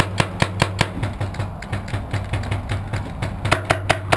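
Paintball markers firing: a quick string of sharp shots in the first second, a few scattered shots, then a fast burst of about ten shots starting nearly four seconds in. A steady low hum runs underneath.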